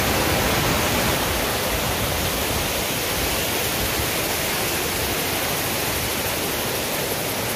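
Mountain stream rushing over rocks and small rapids: a steady, even wash of water noise.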